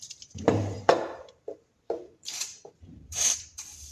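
Knocks and clatter of a metal aerosol can and steel pistol parts being handled, then a WD-40 aerosol can spraying with a steady hiss near the end, penetrating oil going onto a rusted pistol slide to loosen the rust.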